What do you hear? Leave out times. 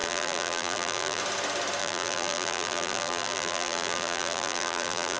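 Steady whirring clatter of a 16mm ciné film projector running, its film-advance mechanism rattling rapidly and evenly without a break.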